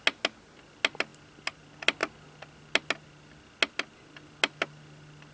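About a dozen sharp clicks at irregular intervals from pressing the switch and handling the plastic case of a hand-held power bank with a built-in LED flashlight.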